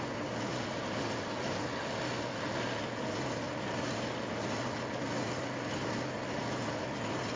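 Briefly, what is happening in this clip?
Metal lathe running steadily.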